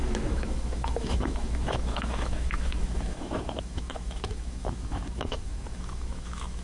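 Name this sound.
dropper bottle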